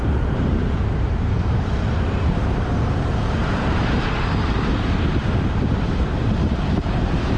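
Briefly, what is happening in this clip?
Steady wind rush on the microphone over road noise from a moving vehicle, heaviest in the low rumble.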